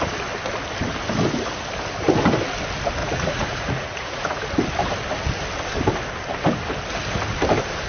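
Wind buffeting the microphone over choppy open water, with small waves slapping against the boat's hull at irregular intervals a second or two apart.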